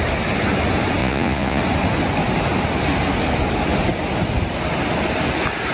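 Steady wash of sea surf breaking on the rocky shore, mixed with wind rumbling on the microphone.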